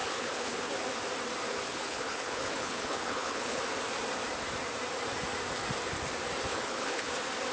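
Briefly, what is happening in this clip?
Honeybees buzzing steadily around an opened nuc hive during a frame inspection.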